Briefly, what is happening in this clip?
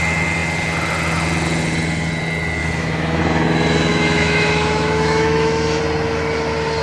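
Electric RC scale helicopter, a 600-size Roban HH-60 Jayhawk with a Scorpion motor, in flight: a steady whine from the motor and drivetrain over the whir of the rotor blades. The pitch wavers slightly, and the level eases and swells gently as it manoeuvres.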